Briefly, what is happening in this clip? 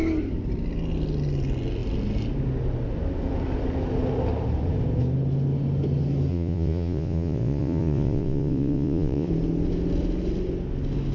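Ford Mustang engine pulling the car along a street, its pitch climbing and dropping as it accelerates and shifts gears.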